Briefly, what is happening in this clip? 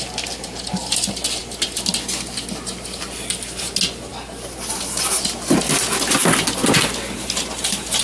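Puppies scuffling in play: scattered light pattering, rustling and small knocks.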